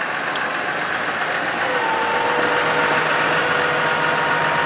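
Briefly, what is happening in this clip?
Dodge 5500 truck's diesel engine idling steadily.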